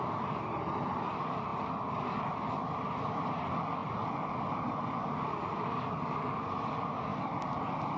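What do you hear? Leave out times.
Propane torch on a long wand, fed by hose from a propane tank, burning with a steady loud roar of flame and gas jet.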